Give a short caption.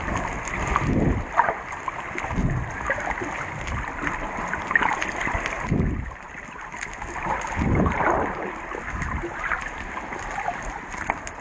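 Muffled underwater sound through a GoPro's waterproof housing: a continuous water rush with irregular low thumps and gurgles.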